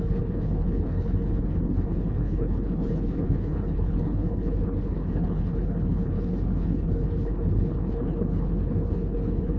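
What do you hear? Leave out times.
Steady cabin noise of an Airbus A320 in flight, heard from a window seat over the wing: an even drone of engines and airflow with a constant hum running through it, early in the descent.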